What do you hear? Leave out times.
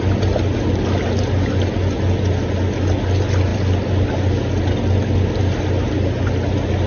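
Steady rushing of a fast-flowing river current, with a low rumble underneath.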